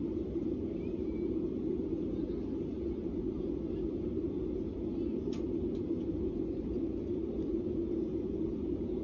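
Steady cabin noise inside an Airbus A320neo airliner in flight, a constant rumble of its CFM LEAP-1A engines and airflow over the fuselage, heard from a window seat by the wing. A faint click sounds once about five and a half seconds in.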